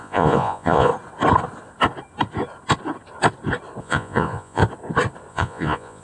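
Prospector's hand pick striking into rocky, reefy gravel again and again, about two sharp chops a second, with dirt and stones scraping between strokes as a detector target is dug out.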